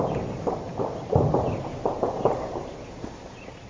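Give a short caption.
Distant weapons fire in open terrain.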